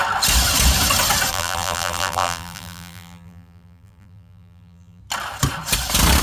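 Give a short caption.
Van's RV-6A's opposed-cylinder aircraft piston engine on its first start.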